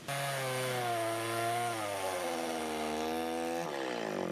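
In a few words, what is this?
chainsaw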